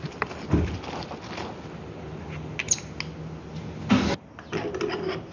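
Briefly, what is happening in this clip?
Scooter variator parts being handled and fitted together: small metal clicks, taps and light scrapes as the ramp plate is set into the housing over the roller weights.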